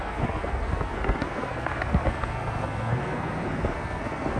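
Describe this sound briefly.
Steady road and wind noise heard from inside a moving car on a freeway: a low rumble of tyres and engine under a hiss of air. It shifts abruptly in level and tone several times.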